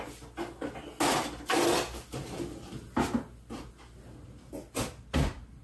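Kitchen clatter: a run of sharp, irregular knocks and clanks from utensils and containers being handled at the counter, the loudest two a little over a second and about two seconds in.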